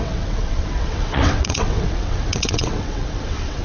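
Computer mouse clicking: a single click at the start, a quick double-click about one and a half seconds in, and a rapid run of several clicks near three seconds, with a short dull knock just before the double-click.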